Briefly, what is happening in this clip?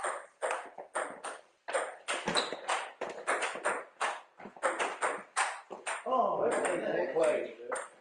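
Table tennis rally.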